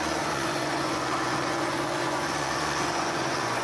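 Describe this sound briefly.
Off-road 4x4 engine running under load while driving a rough track. Its pitch dips and climbs again a couple of times as the revs change.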